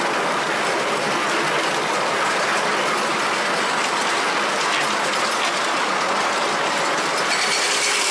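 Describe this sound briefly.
Miniature ride-on steam train running along its track, with steady wheel-on-rail running noise.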